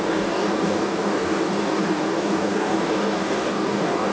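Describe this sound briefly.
Steady room tone: an even hum with hiss and no distinct events.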